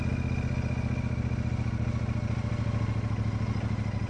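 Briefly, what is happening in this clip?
Royal Enfield Super Meteor 650's 648cc parallel-twin engine running while the bike is ridden.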